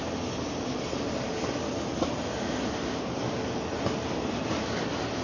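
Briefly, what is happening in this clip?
Steady mechanical hum of an outdoor air pump unit on a building, over a wash of street ambience, with a few faint clicks.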